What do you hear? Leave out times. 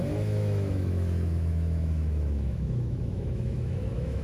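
Several modified cars' engines and exhausts running loud as they drive slowly past one after another, the revs rising and falling.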